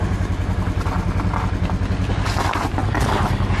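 An engine idling steadily nearby, a low rumble of fast, even pulses that cuts off near the end.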